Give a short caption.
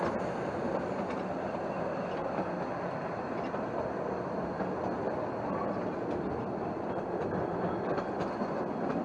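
Narrow-gauge railway carriage running along the track, heard from an open window.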